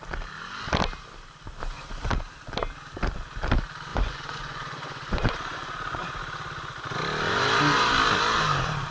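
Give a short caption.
Enduro motorcycle engine running over rough ground, with many sharp knocks and clatter.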